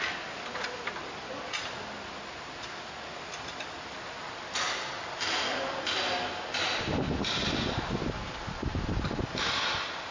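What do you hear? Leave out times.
Metal parts and hand tools clanking as components are fitted onto a motorcycle on an assembly line: irregular sharp metal knocks, some ringing briefly.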